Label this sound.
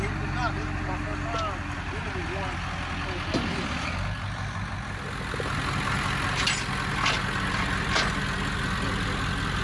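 truck engine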